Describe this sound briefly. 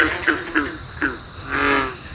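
Frogs calling at night.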